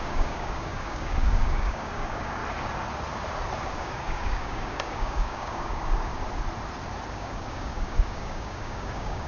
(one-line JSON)
{"title": "Sand Lake Park, McCollister Blvd, Iowa City, IA, USA - Terry Trueblood Ambient", "date": "2022-01-23 09:55:00", "description": "Ambient noise of wind and cars passing by at Terry Trueblood Recreation Area in Iowa City. Recorded on H4n Pro.", "latitude": "41.63", "longitude": "-91.53", "altitude": "195", "timezone": "America/Chicago"}